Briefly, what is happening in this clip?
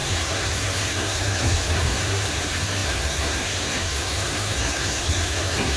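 A steady low hum under an even hiss, unchanging throughout.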